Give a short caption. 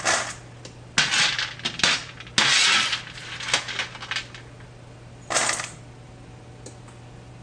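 Metal spoon scraping across a metal baking sheet, scooping hard, freshly roasted chickpeas that clatter against the pan. It comes as about seven or eight separate scrapes and clinks with short pauses between them.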